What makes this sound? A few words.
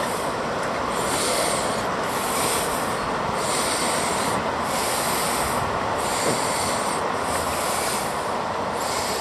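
footsteps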